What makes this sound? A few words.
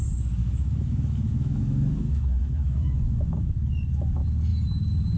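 rumble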